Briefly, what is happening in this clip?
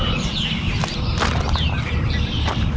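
Footsteps on gravel, a scattered handful of crunching steps, over a low steady wind rumble on the microphone, with birds chirping in the background.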